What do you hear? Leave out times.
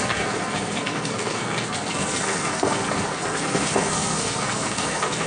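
A thin fish curry boiling in a pan with a steady bubbling hiss.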